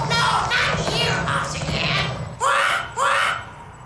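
Children's voices shouting and calling out, with two loud calls about two-thirds of the way through.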